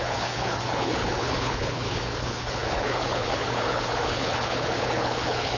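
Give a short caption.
Pressure washer running with a steady motor hum while its spray hisses against the rocks and liner of a drained koi pond.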